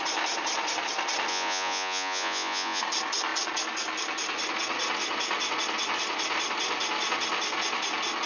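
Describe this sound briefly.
Old Atlas metal lathe running with its cutting tool turning a cast aluminium flywheel: a steady machine whir with a fast, even pulsing.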